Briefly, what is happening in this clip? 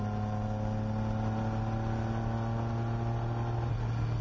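Race car engine heard from inside the cockpit, pulling hard with the pitch climbing slowly through long stretches.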